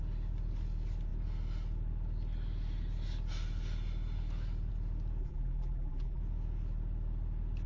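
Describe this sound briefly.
A 2002 Audi A6 (C5) driving: a steady low drone of engine and road noise.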